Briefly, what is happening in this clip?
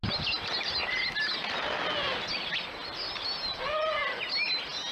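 Small finches chirping and twittering at a seed feeder, short high calls scattered throughout over a steady outdoor hiss.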